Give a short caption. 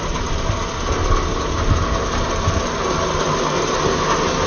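A steady low engine rumble, growing slowly louder.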